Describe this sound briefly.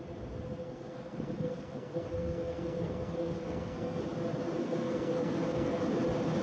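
ET22 six-axle electric freight locomotive hauling a train of loaded open coal wagons, approaching and coming alongside, growing steadily louder. A steady high hum sits over the rumble of the wheels on the rails.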